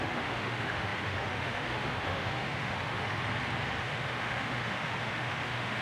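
HO-scale model freight train rolling past, a steady, even rushing of its wheels on the track.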